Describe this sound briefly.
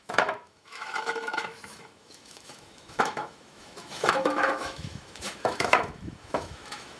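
Hammer striking pallet boards to knock out nails: sharp wooden knocks.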